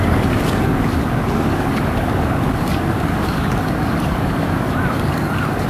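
Steady low rumble of outdoor wind buffeting the microphone, with a few faint high chirps about five seconds in.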